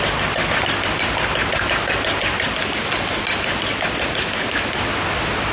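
A fork whisking beaten egg and milk in a ceramic bowl, its tines clicking quickly against the bowl at about five clicks a second. The whisking stops about four and a half seconds in, followed by a few separate taps near the end.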